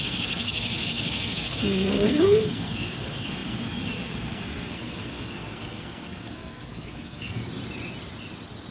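Outdoor ambience: a steady, high-pitched insect drone that fades through the second half, with one brief rising voice-like hum about two seconds in.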